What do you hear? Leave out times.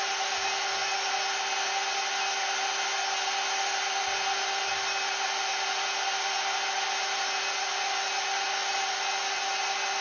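Spindle of a CNC-converted X2 mini mill running with a steady whine while a small end mill routes traces in a copper-clad PC board, over the hiss of a compressed-air water mist.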